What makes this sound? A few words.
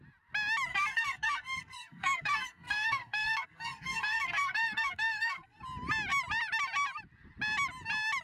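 snow goose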